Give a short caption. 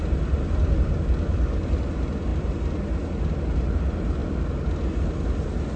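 Caledonian Railway 812 Class steam locomotive running slowly, with a steady low rumble.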